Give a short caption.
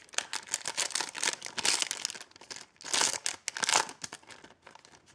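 Foil Yu-Gi-Oh! booster pack being torn open and crinkled in the hands.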